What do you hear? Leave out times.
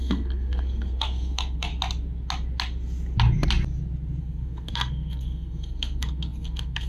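Scattered plastic clicks and taps from a toy remote-control car and its remote being handled and its buttons pressed.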